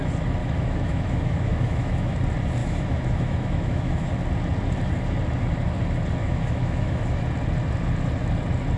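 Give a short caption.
A large vehicle engine idling steadily, an even low hum with no change in speed.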